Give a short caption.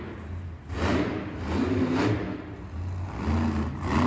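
Zombie monster truck's supercharged V8 revving hard again and again as it drives and jumps the dirt track.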